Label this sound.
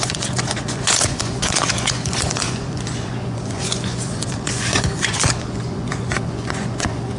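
foil wrapper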